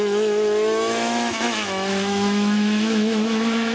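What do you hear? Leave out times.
A small rally hatchback's engine is revved hard at speed. Its pitch climbs through each gear and falls at each shift or lift-off.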